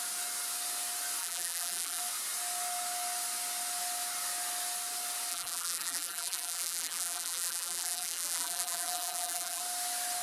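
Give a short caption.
Wagner 150 paint sprayer running and spraying screen paint onto a panel: a steady airy hiss with a steady motor whine, which drops out briefly a few times.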